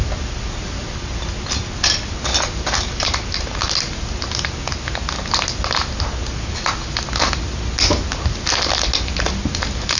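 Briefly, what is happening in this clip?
Plastic LEGO pieces being handled and snapped together.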